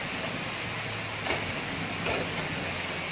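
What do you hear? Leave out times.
Boondi (gram-flour batter drops) deep-frying in hot oil with a steady sizzle, while metal utensils stir and scoop them out with a wire skimmer, knocking against the pan several times.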